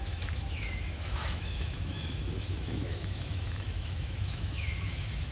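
Two short high calls, each falling in pitch and then levelling off, about four seconds apart, over a steady low rumble, with a brief rustle about one and a half seconds in.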